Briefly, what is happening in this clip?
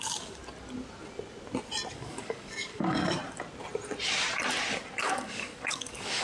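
A person biting and chewing crispy fried food with the mouth open to the sound, in irregular crunchy bites.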